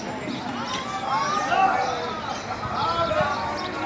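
Voices of a group of people, children among them, chattering and calling out over one another, with a few dull thumps.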